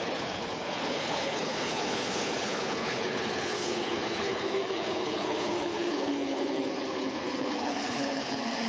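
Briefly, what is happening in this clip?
Meitetsu 100 series electric train pulling into an underground subway station, its wheels rolling on the rails. A whine falls in pitch as the train slows.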